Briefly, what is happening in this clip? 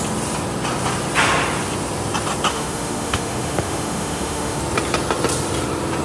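Steady hum of workshop machinery, with scattered sharp metallic clinks and knocks as steel motorcycle silencer parts are handled and fitted into a silencer tube.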